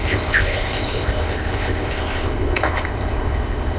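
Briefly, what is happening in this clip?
Edo-style usuba kitchen knife being worked by hand on a wet whetstone, likely while the small edge bevel is put on: soft rubbing strokes and a few sharp clicks of steel on stone.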